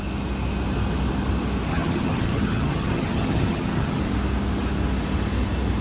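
Steady rumble and high whine of running jet aircraft turbines, with a low hum and thin high tones held throughout.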